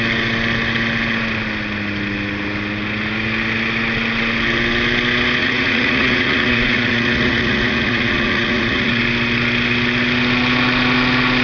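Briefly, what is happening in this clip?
An engine running steadily at a constant pitch.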